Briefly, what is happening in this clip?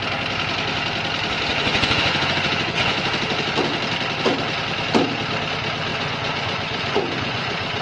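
Small concrete mixer's single-cylinder diesel engine running steadily, with scattered clanks and knocks over the drone.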